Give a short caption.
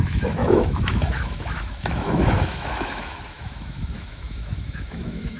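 Retrievers growling and grumbling at each other in rough play.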